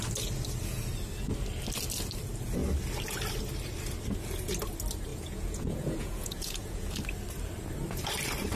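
Cauliflower florets being dropped by hand into a pan of hot salted water: a dozen or so small irregular plops and splashes.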